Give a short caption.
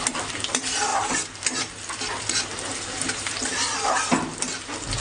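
Sliced onions frying in mustard oil in a karahi, sizzling steadily, while a metal spatula stirs them with repeated scrapes against the pan.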